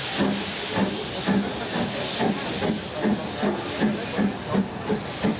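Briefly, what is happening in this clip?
Steam locomotive pulling away.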